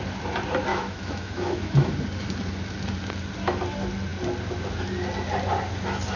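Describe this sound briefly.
Rava dosa sizzling on a nonstick pan over a full gas flame, with a spatula scraping and tapping against the pan now and then as it is worked under the crisping edge.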